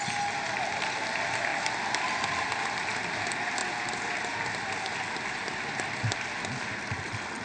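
Audience applauding, steady and fairly quiet, easing off slightly near the end.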